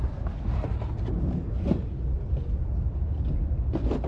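Cardboard board-game boxes being handled and sorted through, with a sharp knock about one and a half seconds in and a short run of rustles and knocks near the end, over a steady low rumble.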